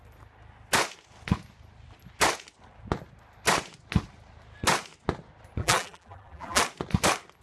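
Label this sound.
rifle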